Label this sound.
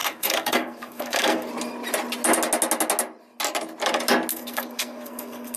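drill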